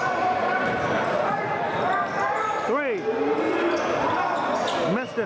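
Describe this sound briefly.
Basketball game sounds on a hardwood gym court: a ball dribbling and sneakers squeaking over the chatter of players and spectators.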